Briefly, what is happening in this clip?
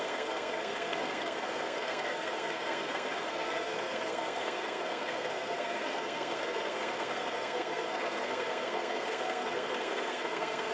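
Film projector running steadily: an even mechanical whir carrying several steady tones.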